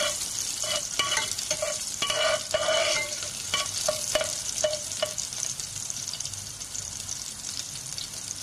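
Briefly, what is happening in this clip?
Chopped garlic sizzling in hot oil in a frying pan, with a spoon scraping and stirring against the pan in quick strokes.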